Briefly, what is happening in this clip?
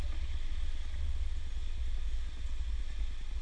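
Jeep driving slowly along a rough dirt trail, picked up by a microphone outside the body: a steady low rumble throughout.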